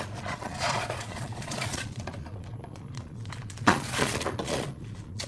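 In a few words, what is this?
card pack wrapper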